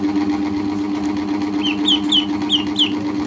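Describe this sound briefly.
Ducklings peeping.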